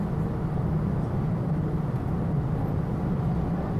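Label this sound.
train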